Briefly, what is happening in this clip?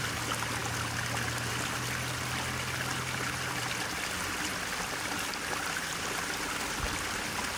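Steady running water, like a stream trickling, as an even, unbroken rush.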